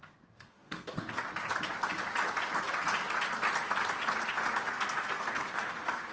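Audience applauding, a dense patter of many hands that starts about a second in after a brief lull and begins to taper near the end.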